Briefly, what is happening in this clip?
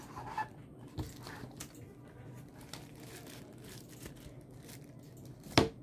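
Packaging being handled: paper cards and a thin wrapping sheet rustling and crinkling, with scattered light clicks.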